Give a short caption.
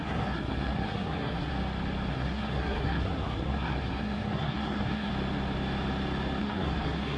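Steady engine drone and road noise of a moving vehicle, heard from inside the cabin while it travels at an even speed.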